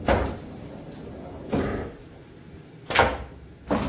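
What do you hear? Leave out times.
Pool balls in play on a pool table: a series of sharp knocks and clacks as the cue strikes the cue ball, balls hit each other and the cushions, and object balls drop into the pockets, some with a short rumble after.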